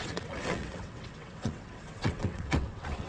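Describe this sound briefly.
Knocks and clatter from a pop-up camper's pull-out bed being pulled back out on its metal frame.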